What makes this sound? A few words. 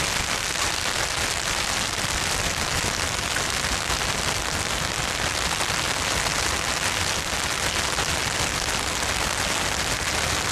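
rain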